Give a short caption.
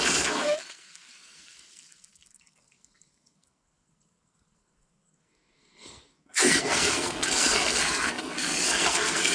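Water running in through a stock water trough's float valve as the trough fills, a steady rushing, splashing flow.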